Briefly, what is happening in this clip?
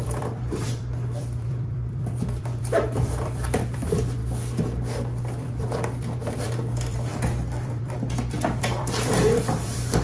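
Corrugated plastic drawer box being handled and slid into a fabric-lined bag compartment.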